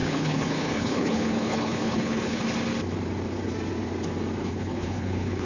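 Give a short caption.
A steady low machine hum, like a running motor, with a few faint clicks.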